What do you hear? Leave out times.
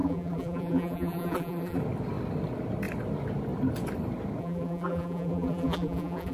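Close-up eating sounds of a man eating noodles and rice with his hands: chewing, lip smacks and small clicks, with four short, louder slurps.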